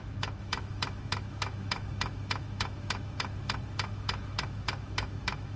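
Chinese diesel heater's solenoid fuel dosing pump ticking evenly, about three clicks a second, as it primes the fuel line. A steady low hum runs underneath.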